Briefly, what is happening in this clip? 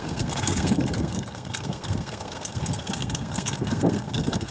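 Pedal kart with air-filled tyres rolling over a rutted dirt track, its wheels and frame rattling.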